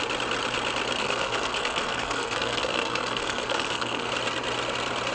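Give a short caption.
Homemade three-phase induction motor with a coffee-can rotor starting up under power: a steady electrical hum from the coils.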